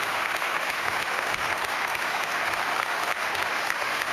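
Audience applauding, a dense steady clapping at an even level.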